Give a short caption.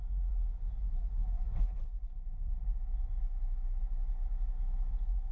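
Car driving along, heard from inside the cabin: a steady low rumble of engine and road, with three short knocks spread through.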